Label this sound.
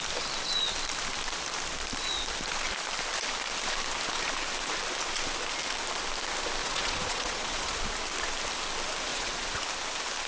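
rain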